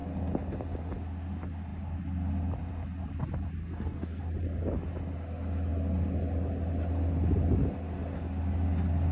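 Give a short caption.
Diesel engine of a Kubota compact track loader running steadily with a low drone while it pushes dirt with a grading blade.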